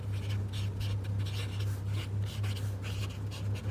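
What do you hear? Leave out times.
Marker pen writing on paper over a clipboard: faint, quick strokes of scratchy hiss as a heading is lettered by hand. A steady low hum lies beneath.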